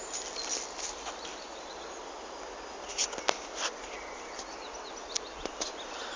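Soft footsteps crunching on dry fallen leaves and twigs, a scattering of sharp crackles, with faint bird chirps in the background.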